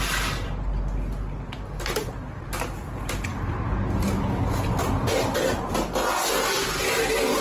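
Crinkly rustling of wrapping as someone unwraps something, building from about halfway and loudest near the end, with a few short clicks before it.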